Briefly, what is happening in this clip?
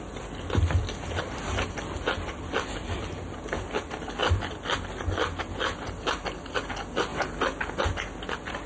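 Close-miked eating.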